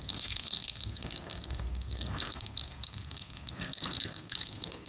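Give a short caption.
Long hair being lifted, stretched out and combed through by fingers close to the microphone: a dense, irregular crackly rustling with quick ticks.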